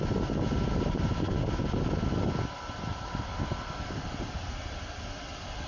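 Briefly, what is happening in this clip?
Moving air from a running fan buffeting the microphone: a loud, fluttering low rumble over a faint steady motor hum.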